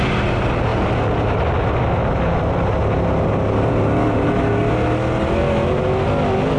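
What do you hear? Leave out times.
Dirt late model V8 race engine running hard on track.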